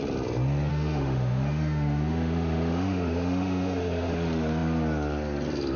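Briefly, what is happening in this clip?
Old Suzuki motorcycle engine pulling hard in first gear up a steep loose-dirt climb, its pitch rising and falling as the throttle is worked.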